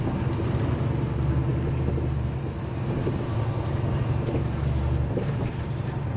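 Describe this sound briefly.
Inside a 2009 NABI 416.15 suburban transit bus under way, heard from near the rear: a steady low engine and drivetrain drone with road noise and small rattles. The drone swells and eases several times as the bus pulls away and slows.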